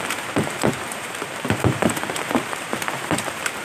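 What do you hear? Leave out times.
Rain.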